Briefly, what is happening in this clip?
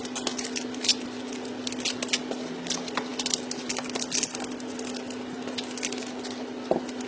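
Wrapping paper rustling and crinkling as it is folded and creased around a hardback book, in many short crackles.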